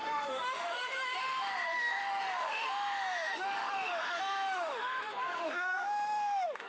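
Crowd of spectators yelling and cheering on sprinters during a relay race, many high voices shouting over one another.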